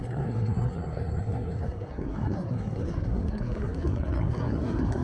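Steady low rumble of wind buffeting a small camera's microphone while riding a bicycle.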